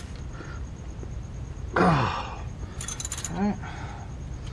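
Steel hand tools clinking: a quick cluster of metallic clicks about three seconds in as a wrench works the brake caliper bolts. About two seconds in comes a loud, short, falling vocal grunt.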